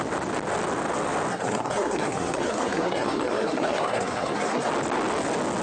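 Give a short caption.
Motorcycle riding at road speed: steady, loud wind rush over the microphone, with the motorcycle's engine running underneath.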